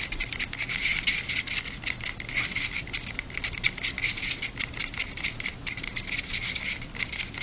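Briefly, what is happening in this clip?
A stir stick scraping and ticking rapidly round the inside of a paper cup as acrylic paint and Floetrol are stirred together.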